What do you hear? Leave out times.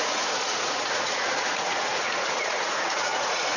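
Steady rain falling on forest foliage: an even hiss with scattered faint drip ticks.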